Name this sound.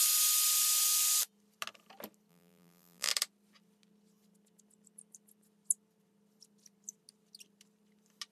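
drill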